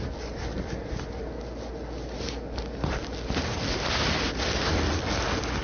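Soft rustling and rubbing of fur and blanket close to a phone's microphone, with small scattered clicks; the rustling grows louder for about two seconds midway.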